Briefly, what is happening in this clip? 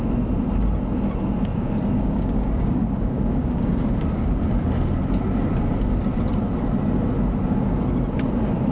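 Steady road and engine noise of a car driving at road speed, heard from inside the cabin, heaviest in the low range and unbroken throughout.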